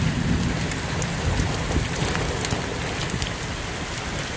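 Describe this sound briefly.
Heavy rain falling, a steady hiss with running runoff water.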